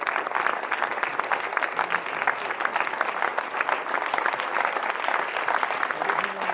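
Audience applause: many people clapping in a dense, steady patter that holds its level throughout.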